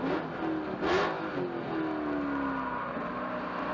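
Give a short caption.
A Spec Corvette's V8 heard from inside the car, driven hard on track.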